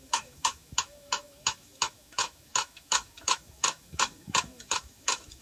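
Hammer tapping a nail to fix a sign onto a concrete well plinth: a steady run of sharp, light strikes, about three a second.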